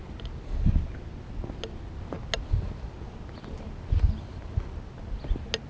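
Footsteps on a wet concrete grass-paver path, with a few sharp clicks over them; the sharpest click, near the end, is one the walkers notice and put down to their bag.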